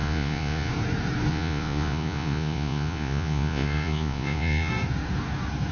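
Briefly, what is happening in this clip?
Steady rumble of road traffic.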